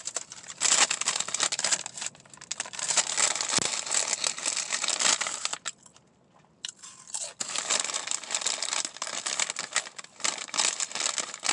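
Crinkling of a Herr's potato chip foil bag as a hand works in it, mixed with crisp chips crunching as they are bitten and chewed, with a short pause about six seconds in.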